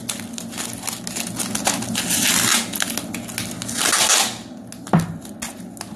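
Scotch masking tape being pulled off the roll and pressed around a crumpled tin-foil form: a crackly, sticky peeling with two louder rips, about two and a half and four seconds in, then quieter handling. The tape is old, which makes it prone to ripping.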